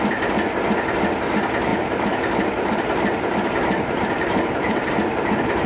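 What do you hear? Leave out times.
ALCO RS-3 diesel-electric locomotive's 244 V12 diesel engine running steadily and loudly: the typical ALCO sound.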